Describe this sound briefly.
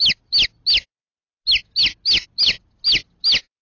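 Chicks peeping.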